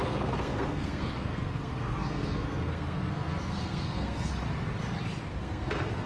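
Diesel locomotive engine running with a steady low drone as the locomotive moves slowly through the station.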